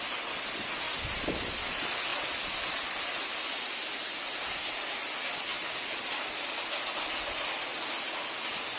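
Steady rain falling on garden foliage, an even hiss throughout, with a brief low thump about a second in.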